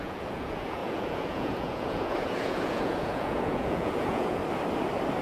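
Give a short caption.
Sea surf breaking and washing over shoreline rocks: a steady rush of water.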